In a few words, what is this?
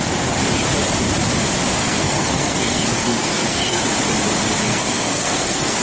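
weir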